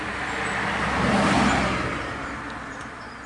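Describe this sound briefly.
A car passing close by on the road.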